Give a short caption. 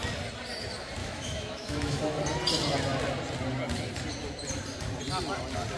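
Basketball bouncing on a wooden gym floor as it is dribbled, repeated thuds echoing in a large hall, with voices throughout.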